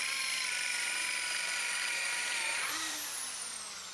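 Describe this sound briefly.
Corded electric drill boring a hole into a wooden block held in a vise: after a couple of light clicks.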